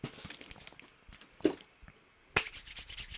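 Mostly near silence with a few faint clicks, then near the end a click and a faint, quick back-and-forth rubbing of hands being rubbed together.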